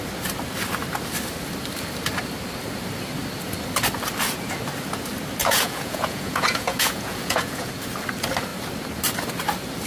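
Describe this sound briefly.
Irregular sharp knocks and clicks, some in quick clusters and some alone, over a steady low background hiss.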